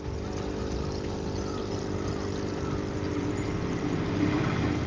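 Aquarium air stone bubbling in the tank water: a steady wash of bubbling that grows a little louder near the end, over a low steady hum.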